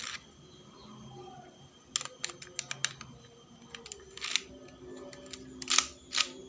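Lego-brick model Colt 1911 pistol being worked by hand: sharp plastic clicks and clacks, with a quick run of several clicks about two seconds in and two louder clacks near the end.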